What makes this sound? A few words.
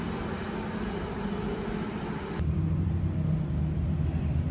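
cat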